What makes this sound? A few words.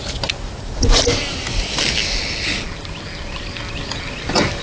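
fish splash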